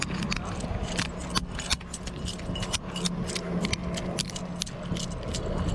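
A steady low hum of idling bus engines under a run of irregular sharp clicks and rattles from handling close to the chest-mounted camera as its wearer walks.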